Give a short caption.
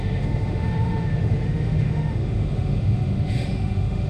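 Kawasaki C151 train's GTO-VVVF traction motors whining under electric braking into a station, a motor the owner calls strong.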